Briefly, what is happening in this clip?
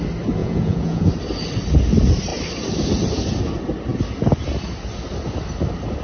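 An NJ Transit train of bilevel MultiLevel coaches passing close by.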